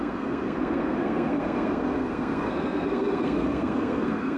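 Alstom Citadis low-floor tram passing close by, a steady rolling rumble of wheels on rail with a faint high whine above it.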